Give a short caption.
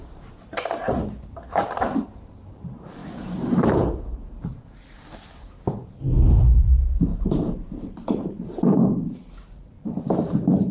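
Books and stacks of paperbacks being taken off a wooden bookstand and set down on the floor.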